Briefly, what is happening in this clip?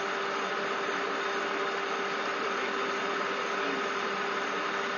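A steady drone with two steady tones, one low and one higher, over an even hiss.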